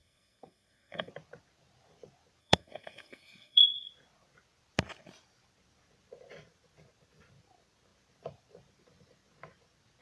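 Handling noise from plastic Littlest Pet Shop toy figures being moved close to the microphone: scattered soft knocks and rubs, two sharp clicks about two and a half and four and a half seconds in, and a brief high squeak between them.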